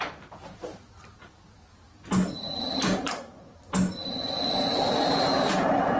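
Hi-Power lathe: a few light clicks, then three sharp metal clunks as the gearbox levers on the headstock are shifted to a finer feed. A high steady whine sounds between the clunks and stops near the end, over a rising running noise as the lathe turns the large workpiece on its faceplate.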